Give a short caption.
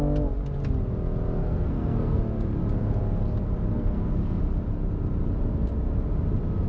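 BMW M4's twin-turbo straight-six under hard acceleration.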